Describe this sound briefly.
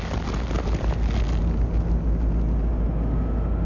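Designed sci-fi effect of a giant alien mothership's engine.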